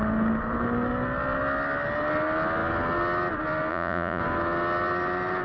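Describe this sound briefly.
Kawasaki sport bike's inline-four engine heard from onboard, accelerating hard in a rising pitch.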